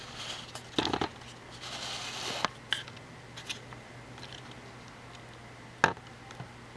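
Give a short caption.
Handling noise from a handheld camera: scattered sharp clicks and some rustling over a low steady hum.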